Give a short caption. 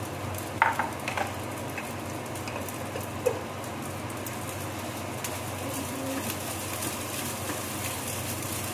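Rice frying in a skillet with a steady sizzle as a spatula turns it over.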